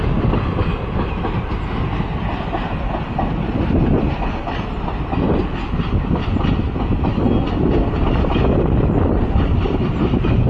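Karnataka Express passenger coaches running through without stopping, wheels clicking over the rail joints in a steady clickety-clack under a rumbling rush of train noise.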